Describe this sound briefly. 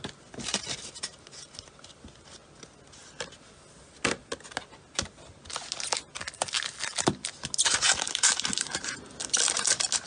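Foil wrapper of a 1994 Fleer Ultra football card pack crinkling and tearing as it is worked open by hand. A few faint clicks come first.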